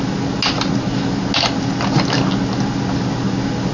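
A few sharp clicks of a computer mouse and keyboard, three louder ones spread about a second apart with fainter ticks between, over a low steady electrical hum.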